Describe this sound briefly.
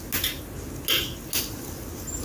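Soft, scattered clicks and crackles of eating raw young mango leaves: leaves torn from their stems, chewing and lip smacks, about a dozen small irregular sounds.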